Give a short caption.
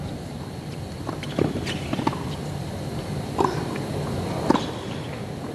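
Tennis rally.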